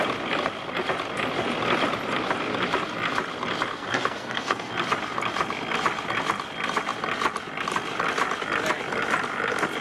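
Horse-powered sweep driving a drag saw through a tumbling rod and gearbox, running with a steady, rapid clicking and clatter of gears and shaft joints.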